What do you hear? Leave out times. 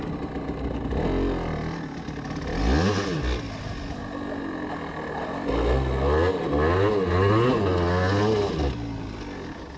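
Yamaha TDR 125's two-stroke single-cylinder engine under way, its revs rising and falling with the throttle.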